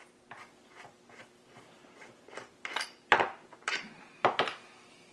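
Metal clicking and clinking from a case-fitting puller being backed off and handled on a chainsaw crankcase. Light, regular ticks at first, then several louder metallic clacks about three seconds in.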